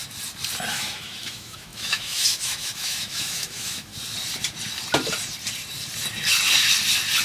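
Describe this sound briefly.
A hand rubbing a wet ash paste over the outside of an aluminium pressure cooker.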